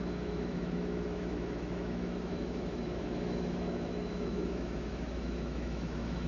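Steady electric hum of the chlorinator's freshly repaired booster pump motor running, with water flowing into the slurry tank. The pump is working properly.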